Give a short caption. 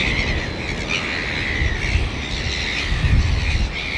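A colony of red-billed gulls calling, with many harsh, squawking calls overlapping without a break. A low, uneven rumble runs underneath.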